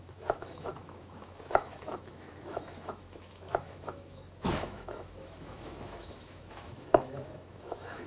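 Light, irregular knocks and clicks of a knife cutting pear tomatoes by hand and tapping against a dish, about one or two a second, with a brief rustle about halfway through.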